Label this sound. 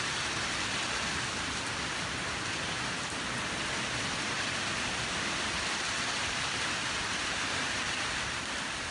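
rain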